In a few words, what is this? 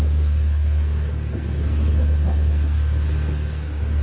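boat engine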